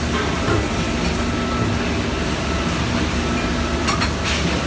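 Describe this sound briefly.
High-frequency induction brazing machine running steadily on rotary compressor cases, a constant hiss with a faint steady hum under it, while the copper tube joints heat to red.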